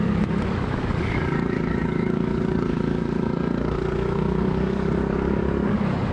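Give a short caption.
Go-kart engine running hard through a lap, its revs repeatedly climbing and dropping back as the kart accelerates out of corners and lifts for the next.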